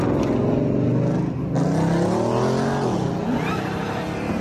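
Car engines accelerating as cars drive past one after another, the engine pitch rising and falling, with a sudden jump in loudness about two seconds in.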